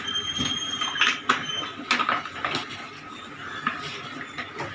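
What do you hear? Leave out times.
Handling noise of kitchen containers.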